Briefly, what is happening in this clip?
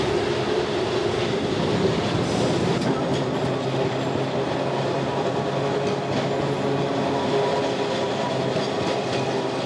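Electric street tram running on its rails, heard from on board: a steady rumble of wheels on track and running gear.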